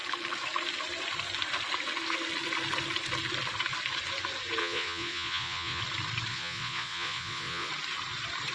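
Adobo of small birds sizzling in a cooking pot on the stove: a steady hiss with fine crackles.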